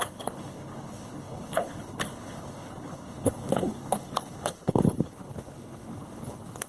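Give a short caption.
Cockatiel biting and tearing at cardboard with its beak: irregular sharp crunches and clicks.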